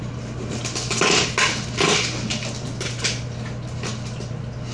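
Cardboard shipping box being pulled open by hand, its packing tape and flaps tearing and crinkling in a few short bursts, the loudest just over a second in.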